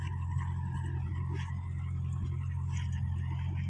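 Caterpillar E70B excavator's diesel engine running with a steady low drone as the machine works in a flooded pond.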